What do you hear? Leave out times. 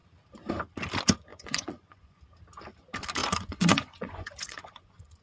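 Hand-handling noises.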